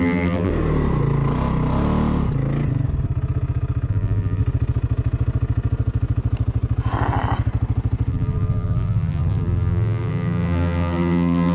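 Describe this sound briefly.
Four-wheeler (ATV) engine running, revved up and back down several times in repeated surges between spells of lower running.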